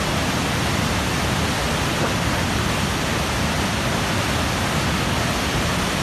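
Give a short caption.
Water pouring over a concrete dam's curved spillway and splashing into the pool below: a steady, even rush of falling water.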